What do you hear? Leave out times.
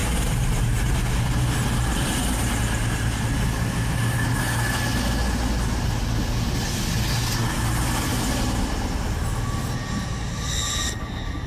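CrossCountry Voyager diesel multiple unit running through the station at speed, its underfloor diesel engines humming under the rush and rumble of wheels on rail.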